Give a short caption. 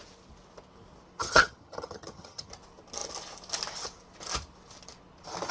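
Plastic shrink wrap and foil trading-card pack wrappers crinkling and tearing under the hands, in many short crackling bursts.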